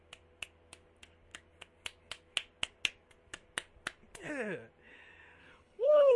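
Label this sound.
finger snapping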